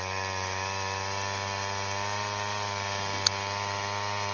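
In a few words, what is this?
engine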